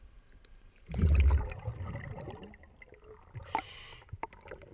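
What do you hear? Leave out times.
Underwater sound of a scuba diver's regulator.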